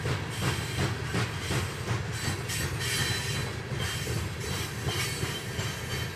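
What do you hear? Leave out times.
Open-top freight cars of a long train rolling past, with a steady low rumble and wheels clicking over rail joints.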